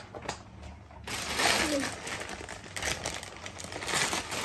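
Soft rustling and crinkling of the fabric seat cover and a plastic bag of toys being handled during baby walker assembly, starting about a second in, with a faint voice in the background.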